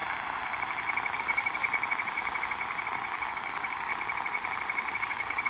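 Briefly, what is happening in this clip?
Shortwave radio speaker playing a jamming signal laid over a numbers station on 11421 kHz AM: a steady, unbroken chirping hiss with a fluttering high tone, with no pauses.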